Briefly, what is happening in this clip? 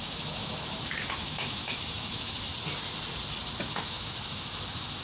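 Scattered sharp clicks of moist-snuff tins and fingers being handled while pinching and packing dip, over a steady background hiss.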